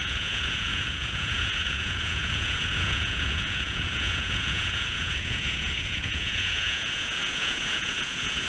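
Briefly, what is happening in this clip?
Steady wind rush and road noise at highway speed, picked up by a camera mounted on the outside of a moving car.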